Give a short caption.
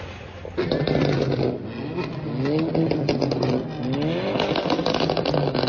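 Modified car engines revving over and over, the pitch climbing and falling, with quick bursts of exhaust pops and crackles.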